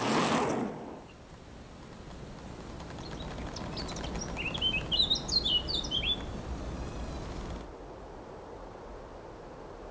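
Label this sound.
bird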